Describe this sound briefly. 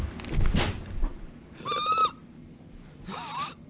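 Dull thuds.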